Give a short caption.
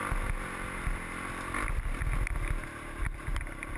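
Dirt bike engine running and revving up and down over a rough track, with knocks and clatter from the bumps.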